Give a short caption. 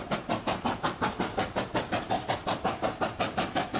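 China Railways JS class steam locomotive under way with a train.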